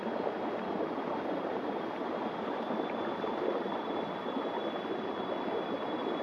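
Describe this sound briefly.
Small rainforest stream running over a rock slab in little cascades: a steady rushing of water.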